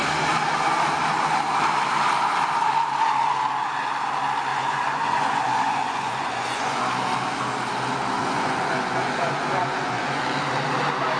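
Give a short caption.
A pack of ministox stock cars racing around an oval, many small engines running together in one loud, steady, dense drone with no single car standing out.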